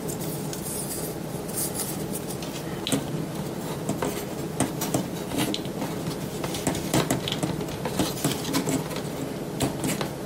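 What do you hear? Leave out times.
Thin wooden model-kit parts clicking and tapping as they are pressed and slotted together by hand, with light scraping of wood on wood.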